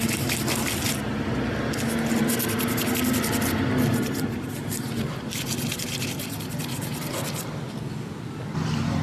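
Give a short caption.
Cloth rubbing a motorcycle's aluminium piston by hand with polishing paste, in steady rubbing strokes broken by a few short pauses. The factory coating is being polished off the piston.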